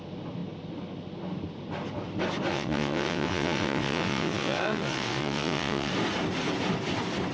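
Automatic car wash's rotating brushes scrubbing and slapping against the car's side and windows amid spraying water, heard from inside the cabin. The rushing noise grows louder about one and a half seconds in as a brush reaches the door.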